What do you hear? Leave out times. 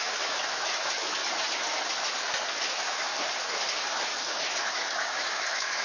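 Heavy storm rain pelting down, a loud, steady, dense patter of drops.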